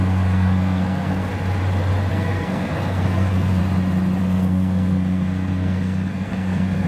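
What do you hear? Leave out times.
Kubota DC-70Plus rice combine harvester running steadily as it cuts and threshes rice: an even, deep engine hum with the machine's clatter above it.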